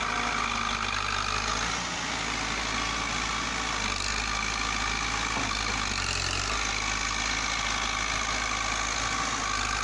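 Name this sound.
backhoe loader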